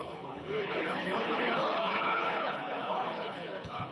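Several voices at a football match calling out at once, swelling to a loud shout about two seconds in, then easing off.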